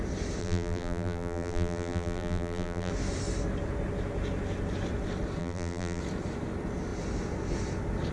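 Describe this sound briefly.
Steady hum of a small fishing boat's engine running at idle.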